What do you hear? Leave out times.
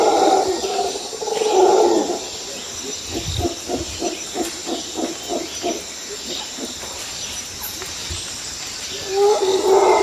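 Outdoor animal calls.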